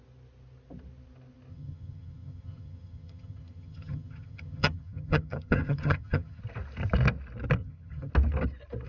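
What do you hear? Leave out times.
Knocks and bumps on a fishing boat's deck right beside the camera, over a steady low hum.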